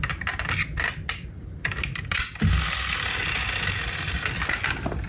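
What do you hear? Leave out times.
Diecast toy cars handled in the hands: a string of sharp clicks and taps as their small opening doors snap open and shut and their metal and plastic parts knock together.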